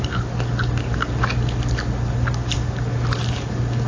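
A person chewing a mouthful of toast: faint, irregular crisp crunches, over a steady low hum.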